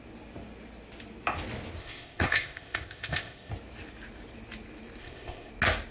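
Glass spice jar, pepper grinder and bottles being picked up and set down on a stone countertop: a brief rustle, then a run of sharp clicks and knocks, and one more loud knock near the end.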